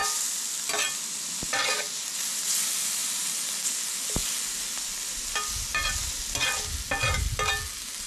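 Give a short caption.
Spam frying in a pan, sizzling steadily, with frequent clicks and scrapes of a utensil against the pan as it is turned.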